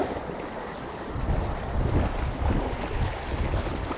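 Wind buffeting the microphone in gusts over the steady wash of waves along a rocky shoreline.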